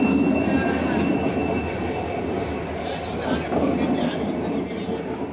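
Passenger train pulling in alongside the platform: the locomotive and then the coaches rumble past, with a steady high-pitched wheel squeal. The noise slowly dies down as the train slows.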